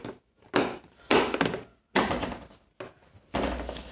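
Adjustable wrench and kit pieces being handled and pressed into the moulded slots of a hard plastic tool case: a series of about five irregular knocks and rattles.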